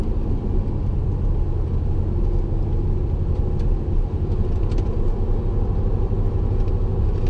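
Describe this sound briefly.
The 5.3 L V8 exhaust of a 2015 Chevy Silverado fitted with Kooks long-tube headers and a Carven RPT muffler, heard from inside the cab while driving: a steady low drone over tyre and road noise.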